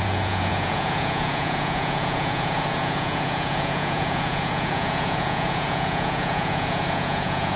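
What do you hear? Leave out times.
Borewell drilling rig and its air-compressor truck running continuously, a steady diesel engine drone under the rushing noise of air and water blowing cuttings out of the bore.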